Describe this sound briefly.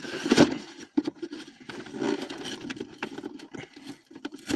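A package being torn open and handled by hand: irregular rustling, scraping and tearing of packaging.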